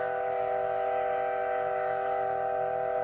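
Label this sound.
steam locomotive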